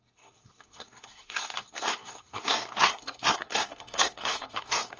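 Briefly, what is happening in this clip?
Stiff, distressed paper pages being handled, rustling and crinkling.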